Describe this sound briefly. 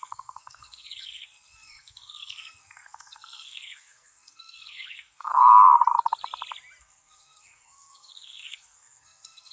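Zebra dove cooing.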